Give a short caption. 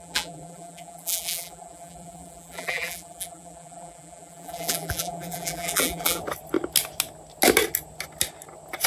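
Small plastic toy cases being handled and opened, with sparse sharp clicks and crackles as sprinkles and beads drop onto slime in a glass bowl, over a faint steady hum.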